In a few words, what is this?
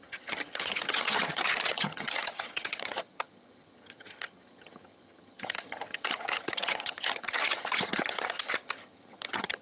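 plastic wrapper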